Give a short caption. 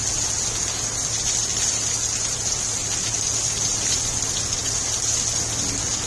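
Monsoon rain falling steadily on shrubs and ground, an even hiss.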